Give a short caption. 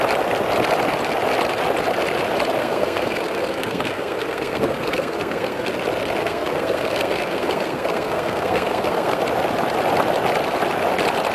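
Wind rushing over the microphone, with tyre noise on asphalt, as a mountain bike runs fast downhill. It is a loud, steady rushing that eases a little now and then.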